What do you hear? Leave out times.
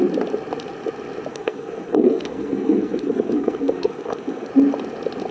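Muffled underwater gurgling and sloshing of water around a submerged Olympus Tough TG-810 waterproof camera, coming in uneven swells with a few faint clicks.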